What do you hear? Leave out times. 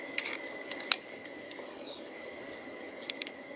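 Outdoor ambience: an insect holding a steady high tone over a low background hiss, with a few short bird chirps. A handful of sharp clicks come from the opened mussel shell and pearls being handled.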